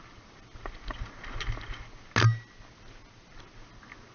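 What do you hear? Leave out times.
Mountain bike rattling and clattering as it rolls fast over a rocky trail, with a steady run of small clicks and knocks from the tyres and frame. One much louder sharp knock.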